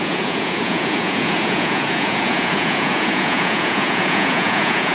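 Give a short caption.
Floodwater in a swollen river rushing and churning over standing waves, a dense steady water noise.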